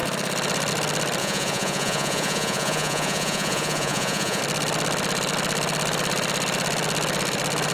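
Industrial embroidery sewing machine running steadily at speed, its needle bar stitching in a fast, even rhythm as it sews lettering.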